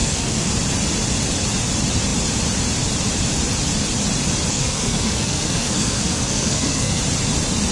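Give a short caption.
Rushing water of a rocky stream pouring over small cascades: a steady hiss of falling water.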